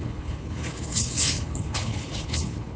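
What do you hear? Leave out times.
Kitchen handling noises while a sandwich is being put together.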